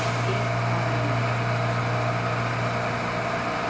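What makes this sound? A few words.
subway train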